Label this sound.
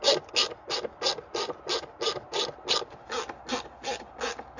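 screwdriver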